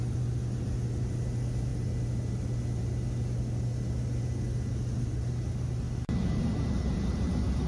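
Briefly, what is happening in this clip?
Cabin noise of a small high-wing propeller plane in flight: a loud, steady engine and propeller drone with a strong low hum.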